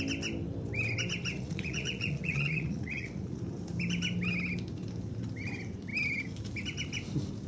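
Young white crested ducks peeping: about a dozen short, high, slightly falling chirps, often two or three in quick succession, as they peck at a slice of watermelon held out to them.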